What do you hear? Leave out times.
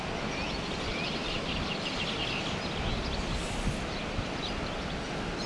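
Steady outdoor ambience of a shallow river running over gravel, with small birds chirping now and then.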